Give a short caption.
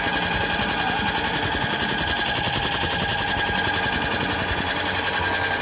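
Electric soybean dehulling machine running, with a steady hum and a fast, continuous rattle as soaked soybeans are fed through it, split and stripped of their skins.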